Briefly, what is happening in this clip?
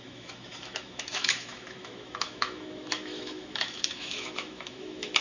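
Protective paper being peeled off the robot car's acrylic chassis plate.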